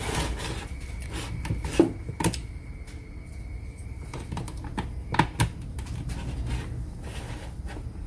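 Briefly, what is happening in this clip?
Plastic steam iron being handled and turned over on a table: a few light knocks and clicks of its housing, with rubbing of hands on the plastic, over a steady low hum.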